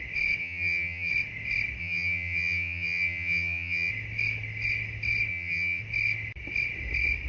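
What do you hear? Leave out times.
Crickets chirping.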